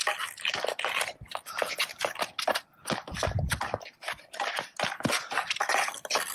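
Field hockey stick tapping and dragging the ball in quick, irregular dribbles, with shoes scuffing on the hard court surface.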